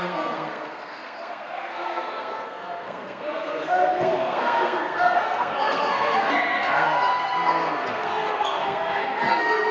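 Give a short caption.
Basketball game sounds on a hardwood gym court: a ball bouncing and sneakers squeaking in short chirps, over steady crowd chatter.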